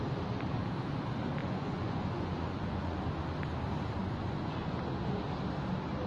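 Steady, continuous noise of distant road traffic, an even hum with no single vehicle standing out.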